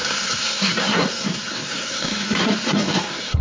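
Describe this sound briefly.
An even hiss with scattered clicks and knocks for most of the stretch.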